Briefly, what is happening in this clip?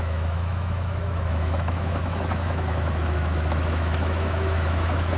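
Komatsu crawler bulldozer's diesel engine running steadily at close range, a low, even drone.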